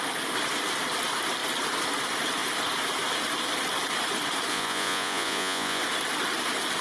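Spring-fed stream flowing over rocks in small cascades: a steady, unbroken rush and splash of water.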